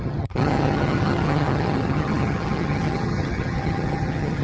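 Steady jet airliner engine noise, cutting in after a brief drop about half a second in. Over it a single tone beeps in short pulses about once a second.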